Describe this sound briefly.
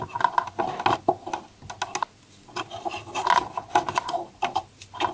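Hand-tool and wire handling on a metal amplifier chassis: pliers and a wooden stick working a wire around a switch.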